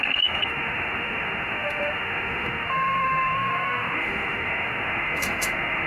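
Shortwave receiver audio from a KiwiSDR web receiver on the 40 m amateur band in sideband mode: a steady band-limited hiss. A steady whistle comes in about two and a half seconds in, then jumps to a higher pitch and holds, as the tuning passes over signals in the band.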